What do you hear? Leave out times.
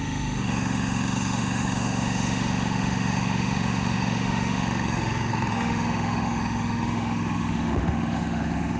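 Engine of a Weedoo aquatic tractor, an amphibious weed-harvesting boat, running steadily.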